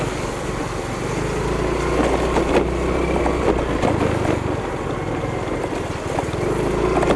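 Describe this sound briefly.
Motorcycle engine running while riding over a rough, wet, potholed dirt road. The pitch rises and falls with the throttle, and frequent knocks and rattles come from the bumps.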